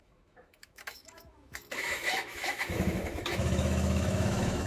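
Motorcycle being started: a few light clicks from the ignition key and switches, a short burst of cranking about two seconds in, then the engine catches near three seconds and keeps running steadily.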